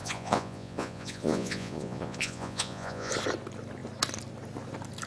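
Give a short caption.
Close-up mukbang eating sounds: a person chewing and crunching a mouthful of rice and crispy fried onions.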